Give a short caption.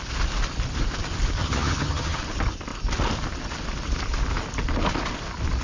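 Mountain bike riding down a forest trail, its tyres rolling and crackling over leaves and twigs, over a steady low rumble.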